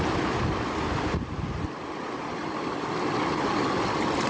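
Shallow river running over stones, with wind buffeting the microphone; the low wind rumble eases about one and a half seconds in.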